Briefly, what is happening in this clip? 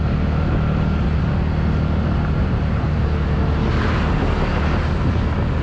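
TVS Ntorq 125 scooter being ridden at speed: its single-cylinder engine running under steady wind rumble and road noise on the camera's microphone.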